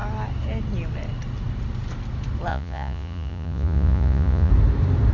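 Low road rumble inside a moving taxi's cabin, growing louder about two-thirds of the way through.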